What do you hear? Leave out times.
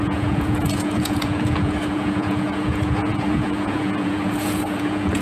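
A small cardboard product box being handled and turned over in the hands: scattered light taps, clicks and rustles over a steady low background hum.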